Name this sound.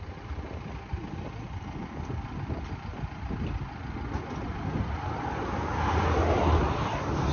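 motorcycle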